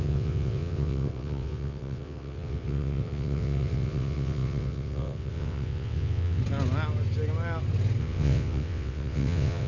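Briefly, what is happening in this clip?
Predator 670 cc V-twin engine in a golf cart, heard from the driver's seat while driving. It runs hard in long stretches and eases off in between as the throttle is opened and closed.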